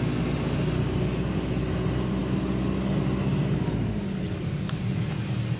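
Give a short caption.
Taxi's engine running, heard from inside the cabin.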